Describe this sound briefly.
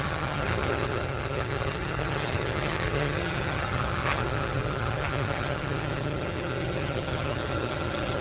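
New Holland 8970A tractor's six-cylinder diesel engine running steadily under load, pulling a slurry tanker and soil injector.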